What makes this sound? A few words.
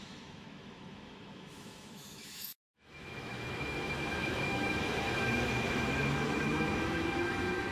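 train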